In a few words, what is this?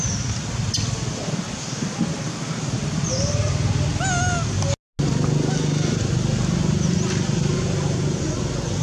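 outdoor ambience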